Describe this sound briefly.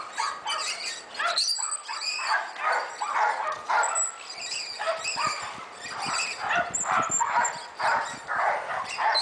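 Dogs barking and yipping in rapid, irregular bursts.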